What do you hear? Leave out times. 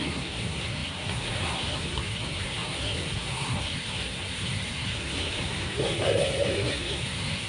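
Steady low rumble of wind on the microphone over open water.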